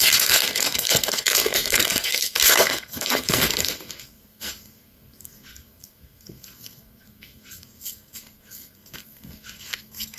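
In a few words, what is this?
booster pack wrapper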